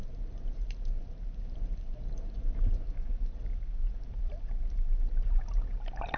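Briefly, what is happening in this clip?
Underwater ambience: a steady hiss and low rumble of water.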